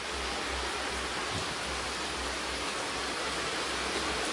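Steady heavy rain falling, an even hiss with a low rumble underneath.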